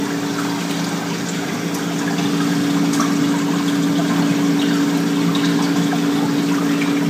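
Saltwater aquarium's filtration running: water trickling and splashing steadily over a constant low hum.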